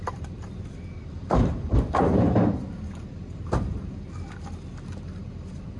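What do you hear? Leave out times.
Split firewood being stacked by hand.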